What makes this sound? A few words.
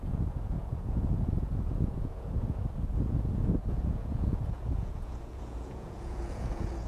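wind noise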